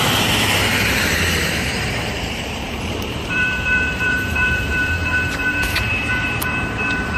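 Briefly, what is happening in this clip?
Railroad grade-crossing sounds: a steady low rumble while the gates rise.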